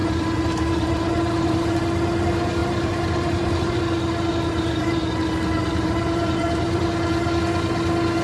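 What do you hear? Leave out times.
IMT 533 tractor's three-cylinder diesel running steadily under load while driving a Panex AGM flail mulcher through grass, with a steady high whining tone over the engine's rumble.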